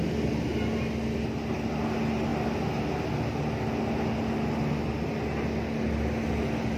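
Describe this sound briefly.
Marine diesel engine droning steadily.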